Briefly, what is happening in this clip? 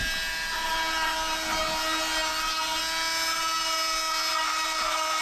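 Handheld power tool running with a steady whine of several held pitches as it cuts a plastic fan cover.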